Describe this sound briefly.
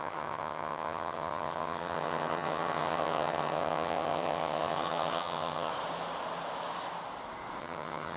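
Road traffic of heavy diesel lorries and cars passing on wet tarmac. There is a steady tyre swish with engine drone, swelling and fading as each vehicle goes by.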